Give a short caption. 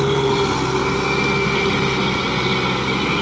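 Kubota M6040SU tractor's diesel engine running steadily while its rotary tiller churns through flooded paddy mud, growing louder as it comes closer.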